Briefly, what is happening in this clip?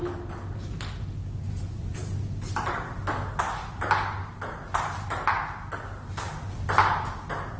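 Table-tennis rally.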